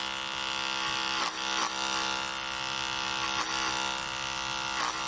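Cordless hair clipper with a number-one guard running with a steady buzz as it cuts through thick hair, with a few brief catches in the sound as it bites in.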